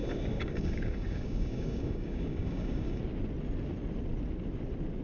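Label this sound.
wind noise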